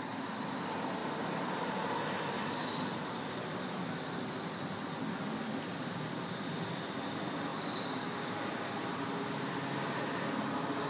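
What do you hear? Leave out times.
A large chorus of Aomatsumushi tree crickets (Truljalia hibinonis) singing: a continuous, high-pitched shrill trill from many insects, steady and unbroken.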